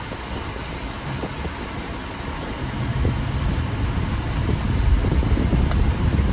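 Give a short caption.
Car interior while driving.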